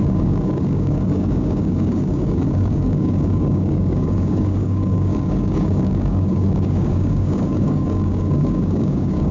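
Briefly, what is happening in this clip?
Twin outboard motors on a towboat running steadily under load while towing a boat on a line: a continuous engine drone with a faint steady whine above it.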